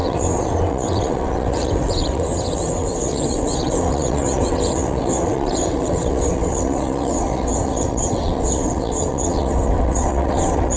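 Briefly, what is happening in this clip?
Great tits calling around a nest box.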